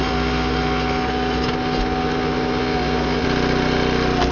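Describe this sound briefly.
Gas engine of a Ruggedmade hydraulic log splitter running steadily with a whine above it, its note dropping and recovering several times as the ram is loaded.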